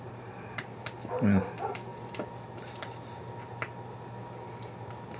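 Scattered light clicks and taps as a silicone hexagonal burger mold and soft plant-based patties are handled, over a steady faint hum.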